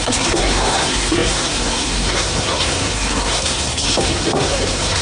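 Chicken masala of onion and tomato frying in a pot while it is stirred with a wooden spoon. A steady sizzle, with a few short, louder strokes of the spoon in the pot.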